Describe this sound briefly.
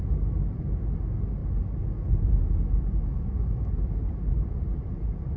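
Car driving along a town road, heard from inside the cabin: a steady low rumble of engine and tyres.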